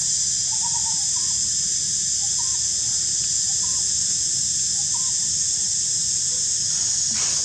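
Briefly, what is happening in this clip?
Steady high drone of insects with scattered bird calls.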